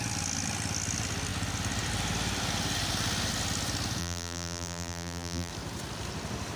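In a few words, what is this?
road traffic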